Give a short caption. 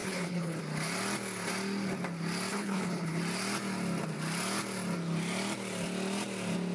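Chevrolet 1500 pickup's 350 small-block V8 held at the rev limiter.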